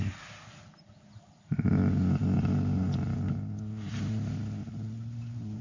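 A person's low voice making a drawn-out groan or growl: a short one at the start, then a long held one from about two seconds in that wavers slightly near the end.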